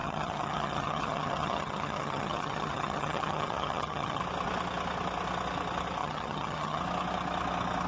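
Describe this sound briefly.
Caterpillar inline-six diesel truck engine idling steadily, heard up close in the open engine bay.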